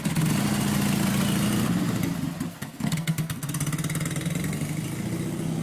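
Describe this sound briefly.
1971 Laverda 750 SF's air-cooled parallel-twin engine.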